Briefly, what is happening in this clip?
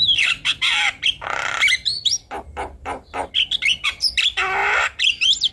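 Javan myna singing.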